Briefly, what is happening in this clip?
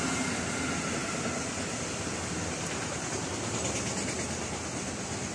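Electric freight train hauling container wagons, approaching and passing.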